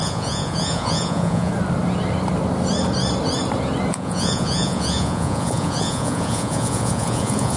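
A small bird calling in quick runs of short, high, repeated chirps, three bursts of several notes each. A single sharp click sounds a little past the middle.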